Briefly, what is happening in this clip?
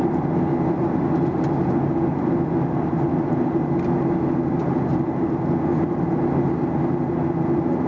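Steady in-flight cabin noise of a Ryanair Boeing 737-800, heard from a window seat over the wing: the even drone of its CFM56-7B turbofan engines and airflow, with a thin steady whine above it.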